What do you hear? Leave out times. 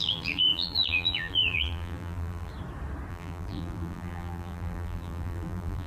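Small birds chirping and twittering in quick, high runs over a low steady rumble.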